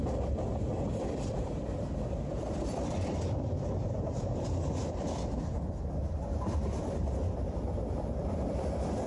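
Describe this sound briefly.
Freight train cars rolling past close by.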